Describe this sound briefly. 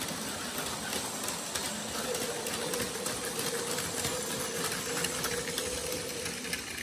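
Plarail Advance toy trains running on plastic track.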